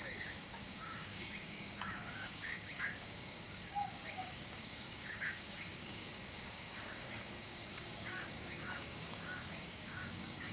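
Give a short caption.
Outdoor bird and insect ambience: a steady high insect drone with scattered short bird chirps.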